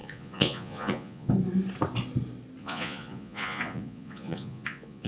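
Irregular soft slaps, clicks and rustles of hands and hoodie sleeves from a person signing, with faint mouth noises, in a small room.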